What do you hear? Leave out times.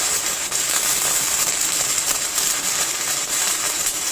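Stick (shielded metal arc) welding at 160 amps with two 2 mm rod electrodes tacked together side by side as one twin electrode.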